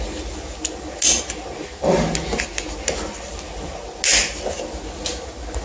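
Two sharp plastic clicks about three seconds apart, with fainter ticks and rustling of handling between them: the plastic cover of a two-pin electrical plug being fitted back on.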